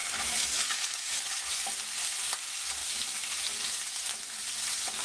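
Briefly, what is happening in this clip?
Sliced shallots, dried red chillies and curry leaves sizzling in hot oil with mustard seeds and rice: the tempering for a thoran being fried. The mix is stirred with a wooden spatula in a nonstick pan, with a steady hiss and a few faint ticks.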